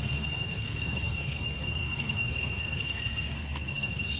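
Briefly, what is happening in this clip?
Steady, high-pitched insect drone, like crickets or cicadas, over a low rumble.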